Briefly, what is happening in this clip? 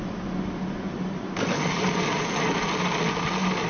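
A steady hum with two short knocks as the blender jar is set on its base.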